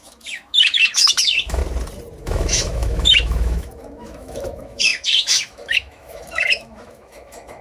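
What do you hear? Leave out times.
Budgerigars chirping in several bursts of quick high chirps, with low thumps and fluttering at times.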